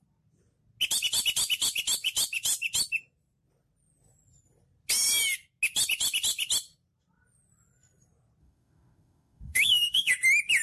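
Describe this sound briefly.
An orange-headed thrush singing loud, high phrases in six separate bursts with short silences between. Two of the longer bursts are rapid chattering strings of many quick repeated notes.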